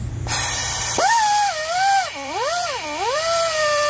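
Pneumatic air ratchet running a clutch nut down its stud, trigger feathered to snug the nut rather than fully torque it. A hiss of air starts about half a second in, then the motor whines, its pitch dipping twice before holding steady.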